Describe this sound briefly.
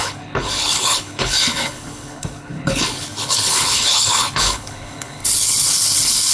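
Potato and onion galette batter frying in olive oil in a pan. A few light knocks and clicks come first.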